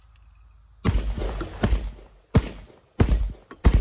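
Aksa S4 semi-automatic 12-gauge shotgun firing five shots in quick succession, about three quarters of a second apart, starting about a second in. The gas-operated action cycles and ejects after every shot with light, lower-velocity birdshot loads, and the gun runs the magazine empty.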